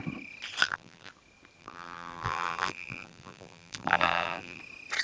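A man breathing out audibly in two long, sighing exhales after a sip of hot coffee, the second stronger than the first. A few small clicks sound and a thin, steady high tone comes and goes behind them.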